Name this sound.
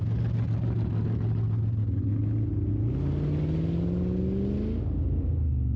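vehicle engine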